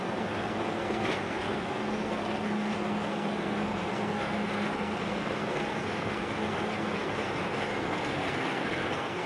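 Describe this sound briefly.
The 1930 Moore Speedcrane's Cummins diesel engine and machinery running steadily, heard from inside the cab.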